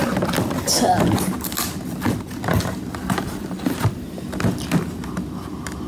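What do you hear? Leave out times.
Cardboard packaging and plastic capsule balls being handled while a toy box is opened: irregular clicks, taps and knocks over a low rustle.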